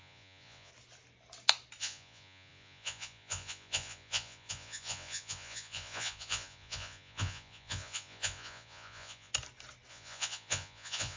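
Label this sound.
art supplies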